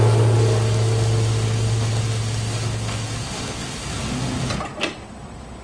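The record's final held note fades out over the surface hiss of the disc. About four and a half seconds in come a couple of clicks as the turntable's stylus lifts off the record, and the hiss stops.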